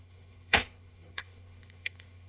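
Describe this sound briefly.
Hands handling trading cards and a foil card pack.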